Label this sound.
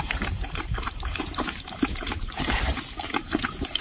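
wind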